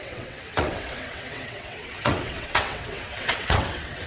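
Small electric radio-controlled ministock cars running on a carpet track with a steady high whine, and five sharp knocks of cars hitting the track's barriers, one about half a second in and four in quick succession in the second half.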